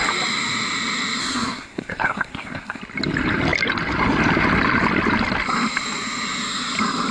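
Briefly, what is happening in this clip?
Underwater sound picked up by a diving camera: a steady wash of water noise against the housing, with scattered fine clicks and crackles and a few louder surges of rushing water as the diver moves.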